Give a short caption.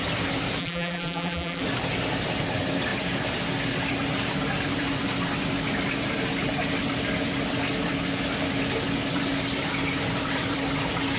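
Steady rush of circulating water with a constant low pump hum from a saltwater aquarium's pump and powerhead system.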